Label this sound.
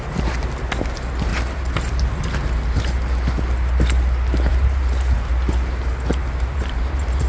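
footsteps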